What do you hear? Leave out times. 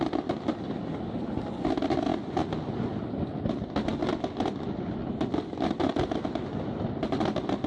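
Aerial firework shells bursting in quick succession, with a continuous run of bangs and crackling.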